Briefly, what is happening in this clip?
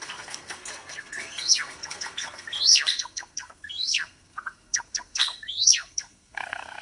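Java sparrow singing: a run of dry clicks mixed with quick rising whistled notes.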